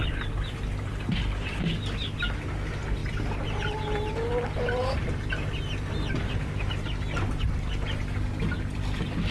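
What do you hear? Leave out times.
Domestic hens clucking and calling now and then.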